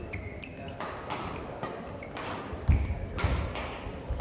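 Badminton rally: a string of sharp racket hits on the shuttlecock, with short high squeaks of court shoes on the hall floor and low thuds of footwork, the heaviest about three seconds in.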